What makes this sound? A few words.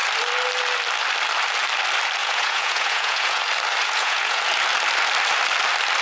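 audience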